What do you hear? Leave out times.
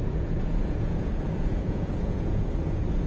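Inside the cabin of a Volkswagen Gol with a CHT 1.6 carbureted engine driving at road speed: a steady low rumble of engine, tyre and wind noise. The engine is not pulling with the throttle down, which the owner puts down to a carburetor problem.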